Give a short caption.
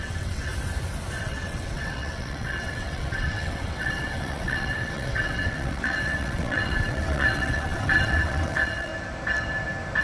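Amtrak electric train passing, its wheels clicking in an even rhythm over the rail joints.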